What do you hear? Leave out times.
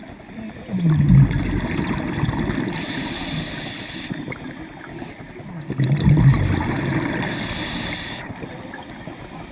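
Scuba breathing heard underwater through a regulator.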